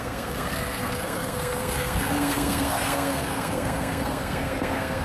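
Brushless outrunner electric motor of a model hydrofoil boat running with a steady hum, over the hiss of water spray that is loudest midway. Wind buffets the microphone.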